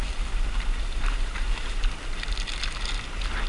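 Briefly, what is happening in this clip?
Wind buffeting the microphone over water lapping around a kayak.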